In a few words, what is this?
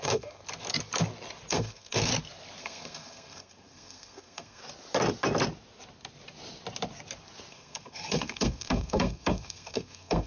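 hammer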